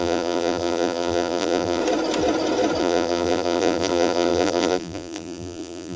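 The Heng Long sound unit in an RC T-34/85 tank plays a simulated engine idle through its small built-in speaker: a steady hum with about three beats a second. The volume drops suddenly about four and a half seconds in.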